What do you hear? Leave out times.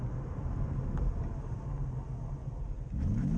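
BMW E36's M50B30 stroker straight-six being revved hard over and over.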